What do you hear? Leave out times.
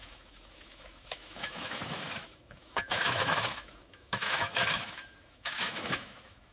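A hand digging tool scraping and crunching into gritty ground in irregular strokes.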